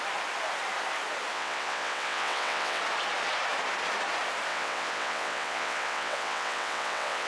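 Ocean surf washing on a sandy beach, heard as a steady hiss that swells briefly about halfway through.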